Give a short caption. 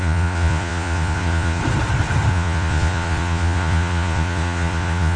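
Y1 railcar's Volvo diesel engines running steadily under way, with wheel-on-rail noise, heard inside the driver's cab: a steady low rumble with a faint higher whine.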